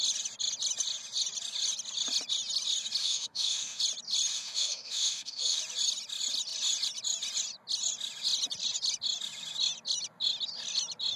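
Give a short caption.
Bluebird nestlings begging in a chorus.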